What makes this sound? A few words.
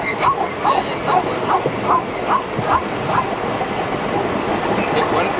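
zebra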